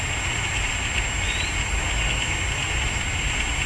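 Steady outdoor background noise: a low rumble under an even high hiss, with a faint short chirp about one and a half seconds in.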